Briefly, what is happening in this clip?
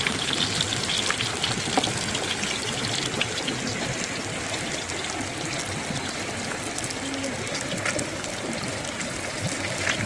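Steady rushing of a flowing stream.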